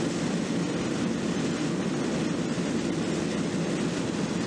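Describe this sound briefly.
Steady, loud rumble of a Boeing 737-700 and its CFM56-7B engines, heard from inside the passenger cabin, unchanging throughout.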